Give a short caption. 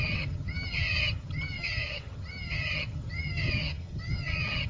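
Predator call playing a high, whining animal distress cry.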